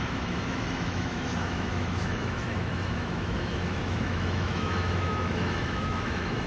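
Steady low rumble and hum of a train running at a station platform.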